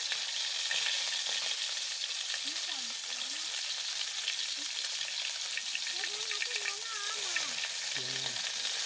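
Pieces of meat frying in a steel wok with a steady sizzle while being stirred with chopsticks; the sizzle cuts off suddenly near the end.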